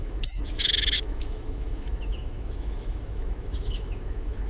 Luttons, UK - blue tit foraging ...
Blue tit foraging ...variety of calls in a variety of pitches ... bird calls from great tit ... blackbird ... wood pigeon ... lavalier mics in parabolic ... background noise ... including a bird scarer ...
Malton, UK, 27 January 2017, ~09:00